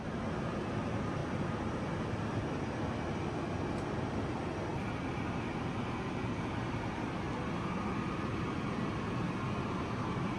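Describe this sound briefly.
Steady cabin noise of an Airbus A380 in flight: an even, deep rush of airflow and engines.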